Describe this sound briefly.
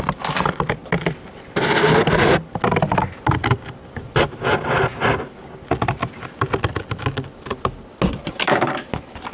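Hands pulling apart a cardboard Funko Pop box to separate its bottom panel: an irregular run of crackles, scrapes and taps.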